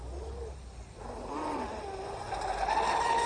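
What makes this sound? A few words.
RC boat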